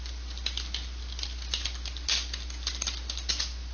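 Typing on a computer keyboard: a quick, irregular run of keystrokes with one louder key strike a little past halfway, stopping shortly before the end.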